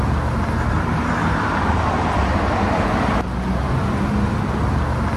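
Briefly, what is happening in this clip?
Street traffic: car engines humming and tyres on the road.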